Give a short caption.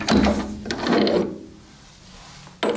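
Metal lathe cutting a brass bar: a few knocks and short bursts of cutting.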